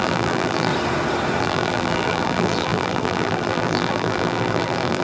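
Steady outdoor background rumble with a low mechanical hum running through it, with a faint high ticking about four times a second.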